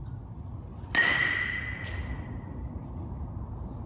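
A metal baseball bat hitting a pitched ball about a second in: a sharp ping that rings on and dies away over about a second in the big hall. About a second later there is a fainter knock as the ball hits something further off.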